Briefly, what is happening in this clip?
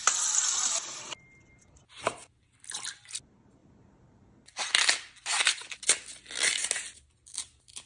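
Tough outer leaves being snapped and torn off globe artichokes and the artichokes cut down with a chef's knife on a wooden cutting board.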